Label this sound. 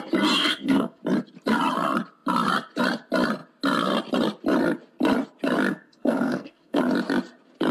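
wild pig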